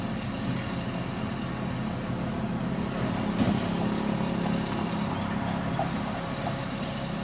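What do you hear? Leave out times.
Automated side-loader garbage truck running at idle, a steady low diesel drone.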